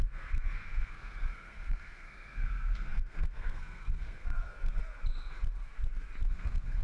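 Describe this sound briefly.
Running footsteps jolting a body-worn camera.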